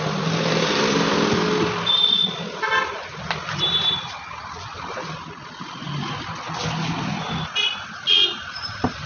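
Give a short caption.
Road traffic running past.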